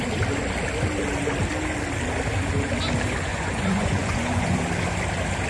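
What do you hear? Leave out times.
Steady rush of shallow river water flowing.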